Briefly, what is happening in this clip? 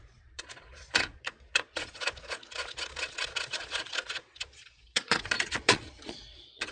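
Many small clicks, taps and scrapes of a precision screwdriver and hands working on screws and parts inside a PC case, with a few short pauses.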